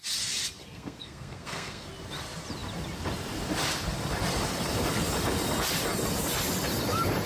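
Steam locomotive running: a steady rumble with hissing steam, growing louder, and stronger surges of steam hiss every couple of seconds.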